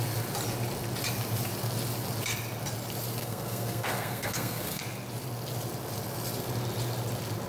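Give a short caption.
Diced bacon sizzling in a stainless steel saucepan as it starts to cook, still giving off its water, while a metal spoon stirs it, clinking and scraping against the pan now and then.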